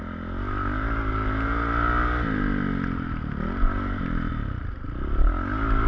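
Dirt bike engine revving hard while riding a motocross track. The pitch climbs, drops suddenly about two and a half seconds in, then rises and falls several more times as the throttle is worked through the turns.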